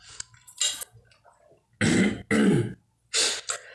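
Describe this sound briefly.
Close-up eating sounds: chewing fried sausage and cucumber, with many short sharp clicks and a fork clinking on a glass plate.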